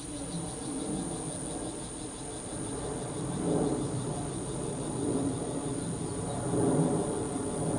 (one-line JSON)
{"title": "羅浮壽山宮, Fuxing Dist., Taoyuan City - Small temple", "date": "2017-08-10 15:48:00", "description": "Small temple, Bird call, Cicada sound, The plane flew through\nZoom H2n MS+XY", "latitude": "24.80", "longitude": "121.37", "altitude": "311", "timezone": "Asia/Taipei"}